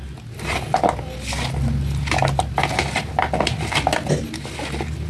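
A bare hand mixing raw fish pieces with spices and sliced vegetables on a ceramic plate: soft squishing with scattered light clicks against the plate.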